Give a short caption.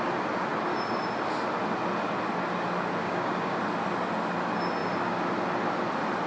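MTR M-Train running along an underground platform, heard from inside the carriage: steady rumble with the electric traction drive's hum and whine.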